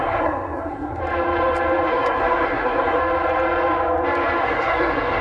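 Norfolk Southern diesel locomotive's multi-chime air horn blowing a long, loud chord as the train approaches. It dips briefly about half a second in and then comes back, over the low rumble of the locomotives.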